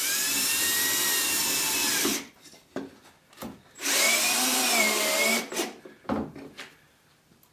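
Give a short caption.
Handheld power drill run in three bursts, its motor pitch dipping and rising as the trigger is worked. Short clicks and knocks of tools sound between the runs.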